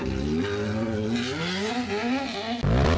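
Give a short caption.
Motorcycle engine revving up and down as the bike rides.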